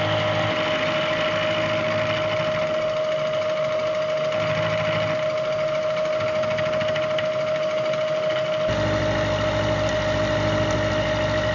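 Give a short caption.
Vertical milling machine cutting a block of scrap steel with an end mill, running steadily with a constant whining tone.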